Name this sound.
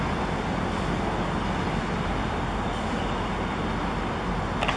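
ambient noise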